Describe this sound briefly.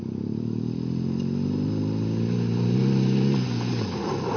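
BMW GS adventure motorcycle approaching under power.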